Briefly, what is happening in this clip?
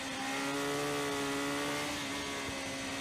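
Motorcycle engine heard from onboard, revs climbing and falling through gear changes as the bike is ridden through bends.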